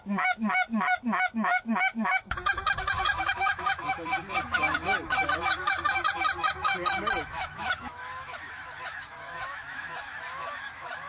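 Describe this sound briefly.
Geese honking.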